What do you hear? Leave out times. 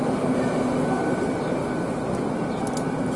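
GWR Class 800 bi-mode train standing at the platform, its underfloor diesel engines and equipment running with a steady hum.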